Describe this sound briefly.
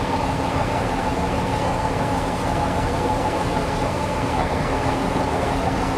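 Engine of a lake sightseeing boat running steadily under way, heard from on board: a constant drone with a steady two-note hum over an even rushing noise.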